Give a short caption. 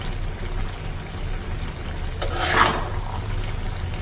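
A metal spatula stirring and scraping thick green chilli pickle in a metal pan on the stove, with a faint sizzle.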